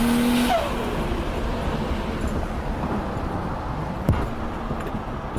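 Cabin sound of an R32 Skyline GT-R's single-turbo RB26 straight-six pulling hard at a steady pitch, then backing off just under half a second in with a short falling tone. After that the engine and road noise settle to a steadier level, with one sharp knock about four seconds in.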